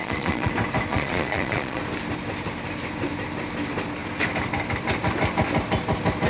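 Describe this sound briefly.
Heavy excavator running, its demolition jaw crunching into a concrete bridge pier.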